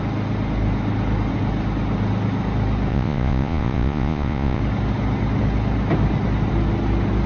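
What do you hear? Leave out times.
Takeuchi TL10V2 compact track loader's 92 hp Kubota diesel running steadily.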